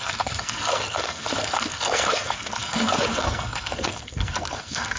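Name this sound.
water splashing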